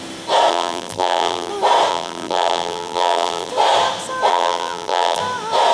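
HO scale model steam locomotive's sound decoder chuffing at a slow, even beat, about three chuffs every two seconds, with faint steady tones underneath.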